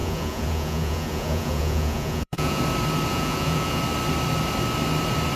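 Steady low machine hum with a faint high whine, cut off for a moment about two seconds in.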